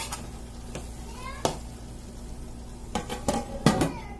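A spoon knocking and scraping against a large aluminium pot as chicken fries in it, then several clanks with a brief ring as the aluminium lid goes onto the pot about three and a half seconds in.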